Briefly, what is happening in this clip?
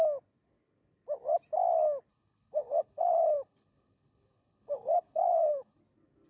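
Spotted dove cooing.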